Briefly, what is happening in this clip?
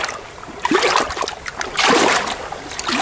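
Small lake waves lapping against rocks.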